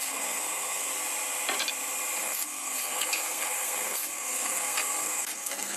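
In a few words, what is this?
table saw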